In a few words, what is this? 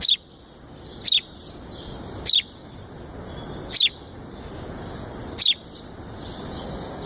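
house sparrow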